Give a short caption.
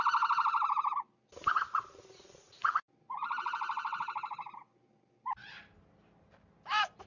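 A sequence of different animal calls.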